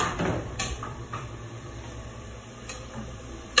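A few sparse light clicks and clinks of aluminium pots and lids being handled on a gas stovetop, the sharpest one just before the end.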